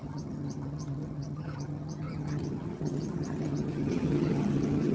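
An engine's low drone growing steadily louder, rising most from about halfway in. Over it runs a short, high chirp repeated about three times a second.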